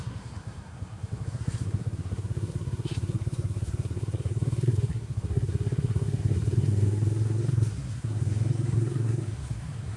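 A small engine running steadily with a fast pulsing hum, growing louder toward the middle and dropping off briefly twice before settling back.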